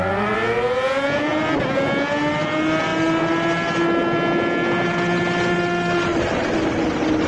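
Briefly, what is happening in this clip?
Suzuki GSX-R1000 superbike's inline-four engine revving hard.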